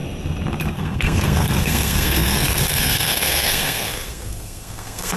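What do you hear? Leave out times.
Crinkly rustling of vegetables being handled for chopping, probably the cabbage.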